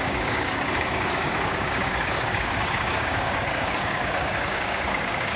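Cummins diesel engine of a 2009 International ProStar day cab tractor idling steadily.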